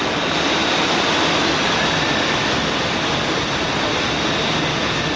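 Marine engines of large vessels running steadily at close range: a loud, even drone with a faint high whine over it.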